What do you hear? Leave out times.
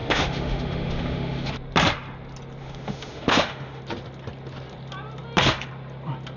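Dewalt pneumatic coil siding nailer driving nails into lap siding.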